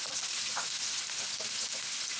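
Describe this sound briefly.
Sliced red onions sizzling in oil in a nonstick wok while a wooden spoon stirs them: a steady sizzle with scattered small ticks and taps.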